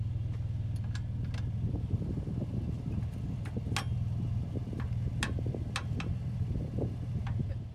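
Truck engine idling steadily, with scattered metallic clicks and clanks as a trailer coupler and its safety chains are worked off the hitch ball. The idle stops just before the end.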